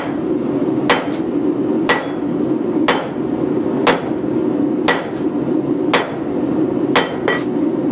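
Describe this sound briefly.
Hammer blows on a glowing steel block on an anvil, each strike with a high ring.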